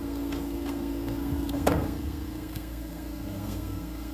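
A steady mechanical hum of a running engine or machine, with one sharp click about two seconds in; the hum eases a little after the click.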